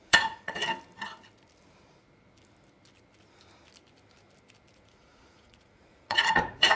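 A metal spoon clinking and scraping against a pan while spooning out scrambled-egg filling: a few sharp clinks about half a second in, then another quick run of clinks near the end.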